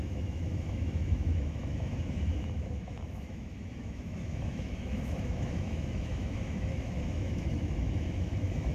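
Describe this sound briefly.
Loaded container wagons of a freight train rolling past at close range: a steady rumble with the clatter of steel wheels over the rails, going on throughout.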